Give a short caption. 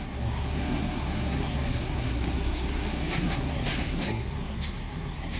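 Peterbilt 320 garbage truck's diesel engine idling steadily while its Amrep automated side-loader arm lifts and dumps recycling carts, with scattered knocks of the cart and lid.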